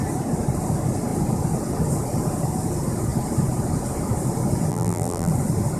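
Steady cabin noise of a Boeing 777-300ER airliner in flight: engine and airflow noise heard as an even low rumble, with a faint hiss above it.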